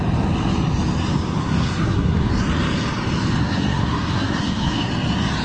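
Steady drone of a combine harvester threshing soybeans in the field, heavily mixed with wind buffeting the microphone.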